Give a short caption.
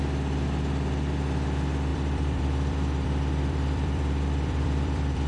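Engine of a 2002 JLG 660SJ telescopic boom lift running steadily at a constant speed while the boom is being worked.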